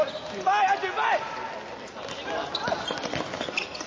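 Futsal ball being kicked and bouncing on a hard court, with a few sharp thuds in the second half. Players shout about a second in.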